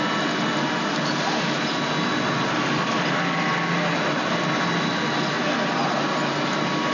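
BCN3D+ 3D printer running a print: a steady machine whir with thin, steady high whines, and lower stepper-motor tones that come and go as the print head moves.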